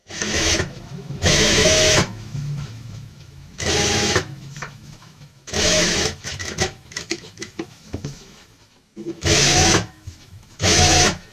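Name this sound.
sewing machine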